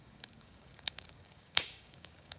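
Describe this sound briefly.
Firewood burning in a fire stand, crackling with irregular sharp pops over a faint steady hiss.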